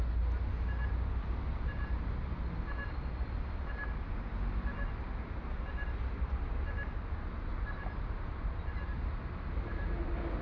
Dongcheng Rd., Pudong New Area - At intersection
Traffic signal sounds, Binaural recording, Zoom H6+ Soundman OKM II
Shanghai, China